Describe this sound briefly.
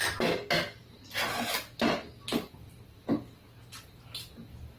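Metal spoon and chopsticks clinking against bowls and plastic food containers during a meal.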